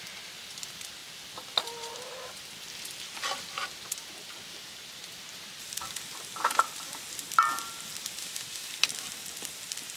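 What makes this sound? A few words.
stir-frying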